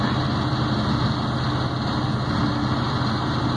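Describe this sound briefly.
Vehicle engine running with a steady low hum, heard from inside the cab.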